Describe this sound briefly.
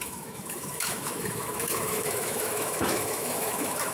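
Natural-gas Mack side-loader garbage truck working a stop: its engine runs throughout.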